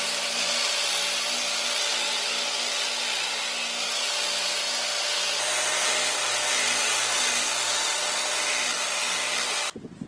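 Craftsman electric sheet sander running steadily with its pad sanding the bare wood of a walking stick. It cuts off suddenly near the end.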